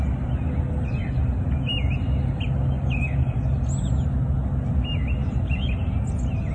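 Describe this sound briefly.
Small birds chirping in short, repeated calls over a steady low rumble of outdoor background noise.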